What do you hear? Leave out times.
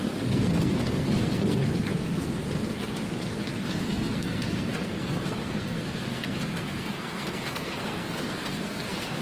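Heavy rain pouring down steadily in a thunderstorm.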